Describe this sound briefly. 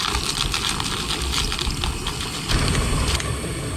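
Ground coffee being poured from a glass jar into a paper filter in a pour-over cone.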